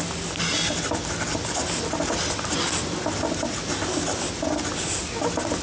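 Pen writing on paper: many short, faint strokes as numbers and symbols are written out.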